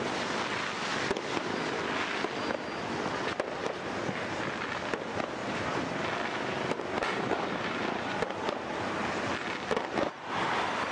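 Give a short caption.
Dense, continuous crackling and banging of New Year fireworks and firecrackers, with vehicle horns tooting through it.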